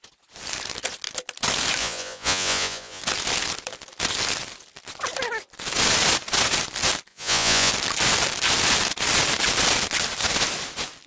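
Shallow creek water splashing and sloshing in irregular surges as it is worked by hand. It starts about half a second in and is loudest from about five and a half to seven and a half seconds in.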